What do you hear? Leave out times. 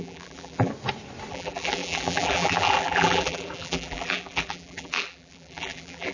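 Plastic shrink wrap being torn and crinkled off a DVD case, amid scattered clicks and taps of the plastic case being handled and opened.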